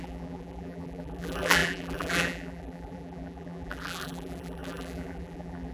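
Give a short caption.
Swishes and snaps of a karate uniform as fast arm blocks and strikes are thrown, about five in all.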